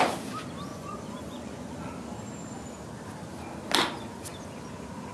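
Two sharp whooshing snaps about four seconds apart, from fast, explosive Chen-style tai chi strikes, over a steady outdoor background.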